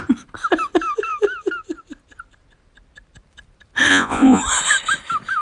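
Person laughing: a quick run of short giggles, then, after a brief pause, a second louder spell of laughter.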